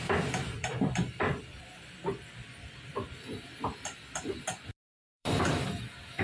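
Irregular knocks and clicks over a steady hiss, cut off by a brief dead silence about four and a half seconds in before more of the same.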